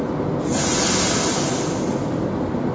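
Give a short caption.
Transilien Z50000 (Francilien) electric multiple unit at a platform.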